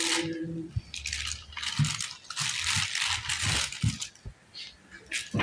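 A kitchen knife cuts through a slab of homemade soap made from used cooking oil and caustic soda, in several short scraping strokes, with the plastic sheet underneath crinkling.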